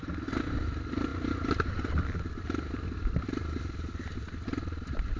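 Dirt bike engine running at low, steady speed on a rough, muddy trail, with frequent knocks and rattles as the bike bounces over the ground; one loud knock at the very start.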